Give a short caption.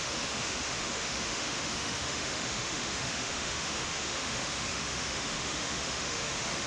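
A steady, loud rushing noise like heavy hiss, even across low and high pitches, that hardly changes.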